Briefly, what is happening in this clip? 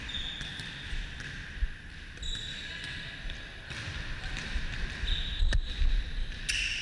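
Volleyball play in a gym: a series of sharp hits of hands on the volleyball, plus the ball striking the floor, each echoing in the hall. Short high squeaks of shoes on the sports floor come between the hits.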